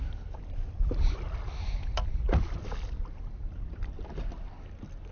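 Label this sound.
wind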